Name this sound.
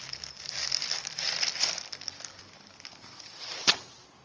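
plastic bag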